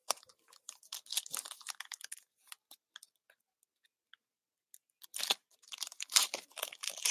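Foil trading-card pack wrapper crinkling as it is handled and torn open. It comes in two bouts of crackling: a shorter, quieter one about half a second in, then a louder, longer one from about four and a half seconds in to near the end.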